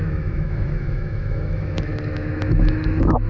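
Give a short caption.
Snowmobile engine running as the sled rides along, its note sliding down and back up with the throttle.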